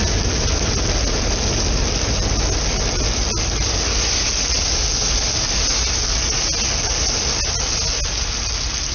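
Fish fillets sizzling as they fry in butter in a metal pot, a steady hiss, with a few light clicks of a utensil against the pot.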